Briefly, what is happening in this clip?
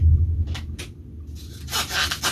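Handling noise.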